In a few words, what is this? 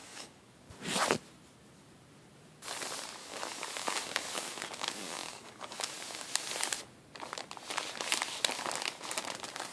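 plastic bag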